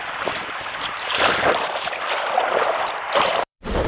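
Rushing river water with small splashes and knocks. Near the end it cuts off abruptly, and low wind rumble on the microphone follows.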